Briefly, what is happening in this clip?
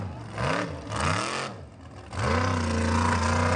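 Formula Offroad buggy's engine revving hard under load on a steep dirt climb.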